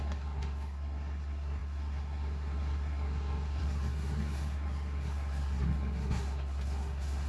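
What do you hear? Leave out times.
Kioti compact tractor's diesel engine running steadily while the front-end loader works.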